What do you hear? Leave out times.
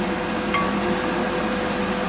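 Sliced onions sautéing in margarine in a stainless steel pan, a steady sizzle under a steady hum, stirred with a wooden spoon that clicks lightly against the pan a few times.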